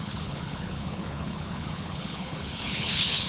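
Go-kart engine running steadily under way, a loud low drone heard from onboard, with a brief higher-pitched sound near the end.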